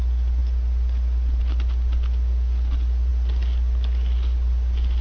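Crisp, irregular crackling crunches of Honey Tong Tong potato snack chips being chewed, over a steady low electrical hum.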